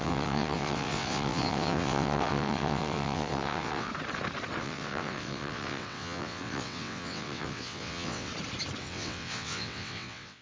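Safari vehicle driving on a dirt track, its engine and road noise heard from inside the open-topped cab as a steady rumble. The sound cuts off abruptly near the end.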